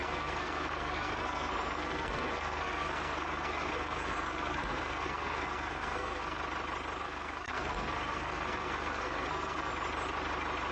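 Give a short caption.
Tractor engine running steadily.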